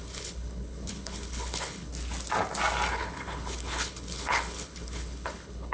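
Kitchen knife cutting through stacked fish cake sheets on a cutting board, with a few sharp knocks of the blade on the board, the loudest about four and a half seconds in, and handling rustle in between.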